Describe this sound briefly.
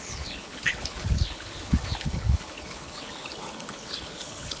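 Water trickling from an outdoor tap into a stone trough, with small birds chirping throughout.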